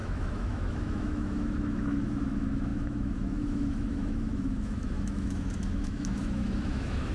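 A motor vehicle's engine running, a steady low hum over a constant rumble.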